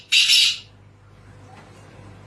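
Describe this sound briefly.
Male black francolin (Sindhi teetar) calling.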